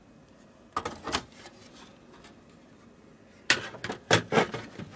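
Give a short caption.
Irregular clicks and knocks of parts and tools being handled during repair work, with a few short stretches of scraping or rubbing.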